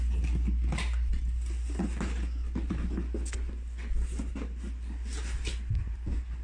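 Cardboard toy box being handled and shifted on a carpet: scattered light taps, scrapes and rustles, with a low thump about six seconds in, over a steady low hum.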